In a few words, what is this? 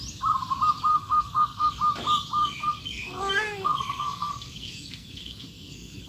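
chicken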